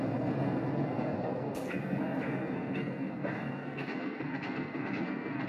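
Small board wheels rolling over a hard surface in played-back skate footage: a steady rolling rumble with a few sharp clacks about two to three and a half seconds in.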